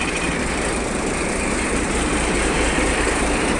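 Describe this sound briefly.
Coupled TGM4 and TGM6A diesel shunting locomotives running as they roll slowly past.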